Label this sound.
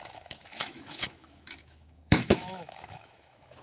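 shotgun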